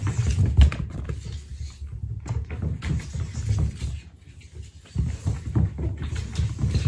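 A kitten's paws scampering and thudding on a wooden floor as it chases and pounces on a string toy: a run of irregular soft knocks, with a short lull about four and a half seconds in before the knocks pick up again.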